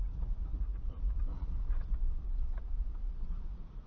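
Steady low rumble of road and running noise inside a moving Volkswagen car's cabin.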